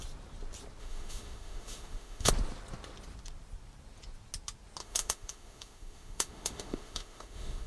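Scattered small clicks and taps of a metal screwdriver and red plastic RC-kit suspension parts being handled while a pin is screwed in, with a louder knock about two seconds in and another near the end.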